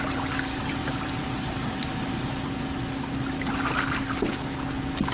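A small child jumping feet-first into a backyard swimming pool, a loud splash of water near the end, over a steady low hum.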